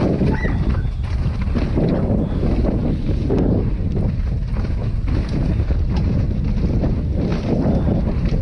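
Wind rushing over a helmet-mounted camera's microphone together with the steady rumble of a downhill mountain bike running fast over a rough dirt trail.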